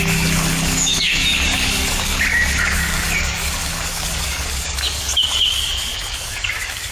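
Birds chirping outdoors: scattered short calls, a handful over several seconds, loudest about five and a half seconds in, over a faint steady outdoor hiss.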